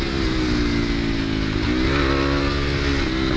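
Motorcycle engine running under way, its pitch easing down and then rising again twice as the throttle is rolled off and back on.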